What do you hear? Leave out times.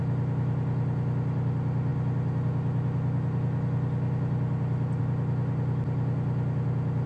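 Engine running steadily at a constant speed: a low, even drone that holds the same pitch and loudness throughout.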